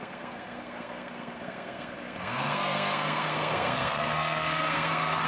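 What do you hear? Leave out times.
A low, steady engine hum.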